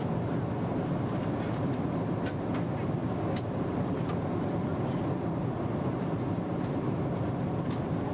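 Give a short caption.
Steady in-flight cabin noise inside a Boeing 777-300ER airliner: an even, low rushing of airflow and engines, with a few faint ticks.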